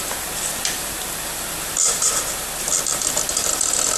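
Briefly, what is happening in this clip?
NAO humanoid robot's arm joint motors whirring in short bursts while its hand drags a whiteboard marker across paper, the marker tip scratching with each stroke.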